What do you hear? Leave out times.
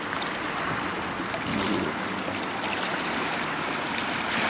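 Steady rushing wash of sea water lapping against a rocky shore.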